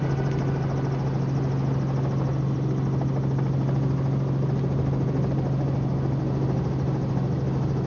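Robinson R44 helicopter heard from inside the cabin: the rotors and six-cylinder piston engine make a steady drone with a strong low hum.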